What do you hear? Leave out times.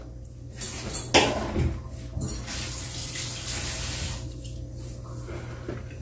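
A kitchen tap running.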